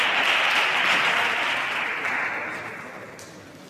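Spectators applauding after a point in a table tennis match, the clapping dying away over about three seconds.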